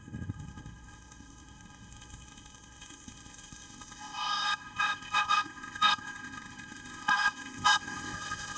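Miniature steam locomotive's whistle sounding a series of toots: one longer blast about four seconds in, several quick short ones, then two more near the end. Underneath is the low running rumble of the approaching train, growing steadily louder.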